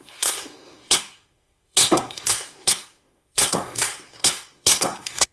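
A quick run of about a dozen sharp snaps and clacks from a compound crossbow being shot and worked, with bolts striking a foam 3D target. The snaps come in uneven clusters and stop about half a second before the end.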